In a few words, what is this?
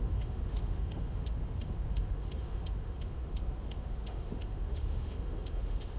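turn signal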